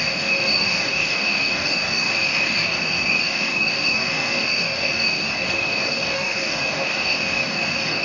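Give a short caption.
B-1B Lancer's four General Electric F101 turbofan engines running at taxi power: a steady jet whine with high whistling tones over a broad rushing noise.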